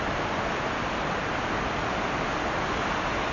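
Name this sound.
river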